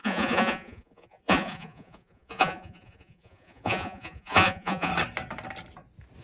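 Metal camping mugs, small ceramic cups and utensils being set down one after another in a stainless steel wire dish rack: a series of about six clattering knocks and clinks, roughly a second apart.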